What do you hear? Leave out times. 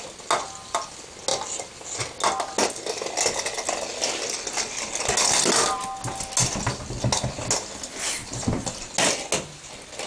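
Irregular knocks and clatters as a battery-operated toy ball and a puppy bump against stainless steel dog bowls on a tile floor.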